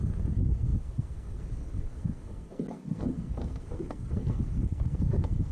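Wind buffeting the microphone: an uneven, low rumbling noise in gusts that eases briefly about two and a half seconds in.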